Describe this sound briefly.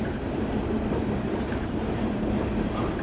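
Union Pacific freight train's covered hopper cars rolling across a steel truss bridge.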